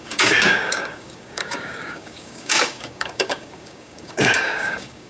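Steel pick and screwdriver scraping and clicking against a steel snap ring as it is pried out of its groove in the AC receiver-drier's metal sealing plug. There are three louder scrapes with light clicks between.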